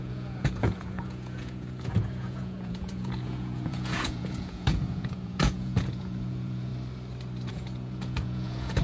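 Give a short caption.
A steady low mechanical hum, with scattered clicks and knocks from handling and movement.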